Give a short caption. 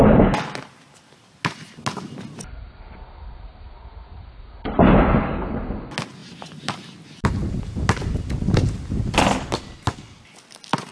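Basketball dunk session on an outdoor hoop: sharp slams and clangs of the ball and hands hitting the rim and backboard, and the ball bouncing on the concrete court, repeated over several dunks. Stretches of steady rushing noise come in between the impacts.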